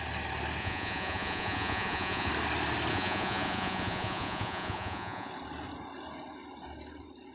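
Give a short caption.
Sonalika DI-50 RX tractor engine running as it pulls a tillage implement through dry soil.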